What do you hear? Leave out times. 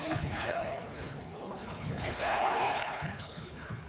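A basketball bouncing on a hardwood gym court, repeated thuds through the play, with indistinct shouts from players and spectators in a large gym.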